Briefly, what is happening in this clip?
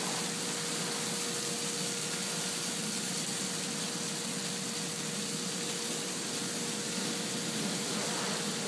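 Hot carnauba wax solution gushing and splashing down in a foamy cascade from an NS Bubblizer applicator in a car-wash tunnel.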